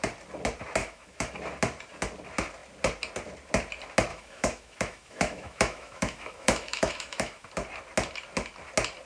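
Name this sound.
punching ball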